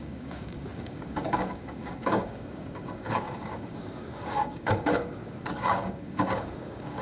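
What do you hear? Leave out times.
Wire fry basket of an electric deep fryer being handled: a dozen or so light, irregular metallic clicks and rattles, over a faint hiss from the hot oil.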